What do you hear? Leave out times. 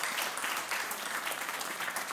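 Audience applauding.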